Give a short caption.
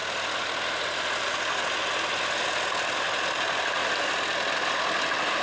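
John Deere 5310 tractor's three-cylinder diesel engine running steadily under load while it drives a rotavator through the soil.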